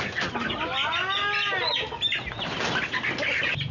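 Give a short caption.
Young chickens clucking and peeping over and over as they are handled into a wooden coop, with occasional knocks.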